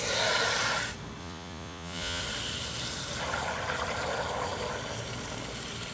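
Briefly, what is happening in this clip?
Water spraying from a garden hose's trigger nozzle into a plastic bucket, in two goes.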